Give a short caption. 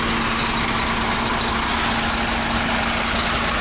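Heavy diesel engine of a Sinotruk HOWO tractor truck running steadily at low speed, a constant drone with a steady hum, as the truck is pulled slowly through deep mud.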